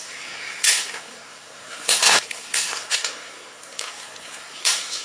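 Scissors snipping at hydrangea stems and leaves: a handful of short, sharp snips and clicks, the loudest a quick pair about halfway through.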